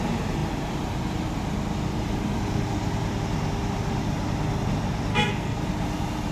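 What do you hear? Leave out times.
Heavy Isuzu container truck's diesel engine running at idle.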